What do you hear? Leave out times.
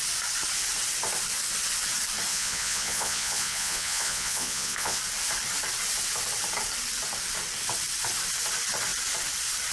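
Tomato and onion masala sizzling in a hot non-stick frying pan while a spatula stirs and scrapes it continuously, with small irregular scrapes and clicks over a steady hiss. The tomatoes are being fried down into a sauce.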